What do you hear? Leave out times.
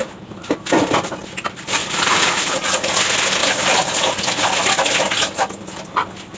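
Paya stew simmering in a clay matka on low flame.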